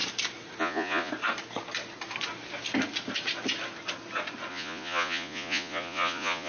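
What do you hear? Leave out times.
Dog panting: rapid, short breaths in and out, repeating quickly and steadily.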